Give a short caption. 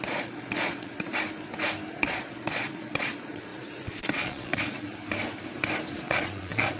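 Rubber inner tube of a bike being scuffed around the puncture with a sandpaper-like rasp, roughening it for the patch.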